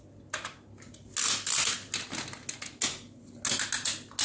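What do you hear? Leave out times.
Sharp clicks and knocks of hard plastic as a SwitchBot Curtain motor and its plastic fittings are handled and snapped onto a metal curtain rod.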